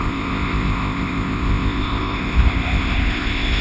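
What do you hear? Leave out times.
ATV engine running under way.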